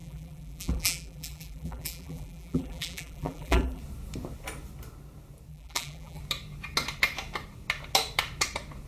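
Irregular clinks and knocks of metal hand tools being handled in motorcycle engine work, with a busier run of quick clinks in the last few seconds.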